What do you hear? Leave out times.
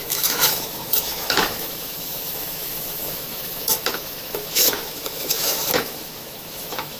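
A metal ladle stirring and turning cooked biryani rice in a large pot, scraping and knocking against the pot in irregular strokes.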